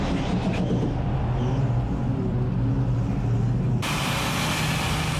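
Truck diesel engine working steadily under load as an IVECO X-Way tractor pulls a 30-tonne tipper trailer off from a stop on mud, with the trailer's SAF Intra-Trak hydraulic axle drive engaged. The sound turns suddenly brighter and hissier about three and a half seconds in.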